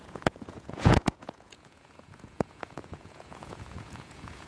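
Rain falling, with drops hitting the phone right at its microphone as irregular sharp taps over a faint hiss of rain. A louder cluster of taps comes about a second in.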